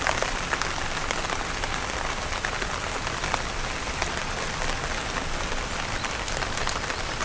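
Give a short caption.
Heavy rain falling steadily, a dense hiss with many close drops tapping sharply.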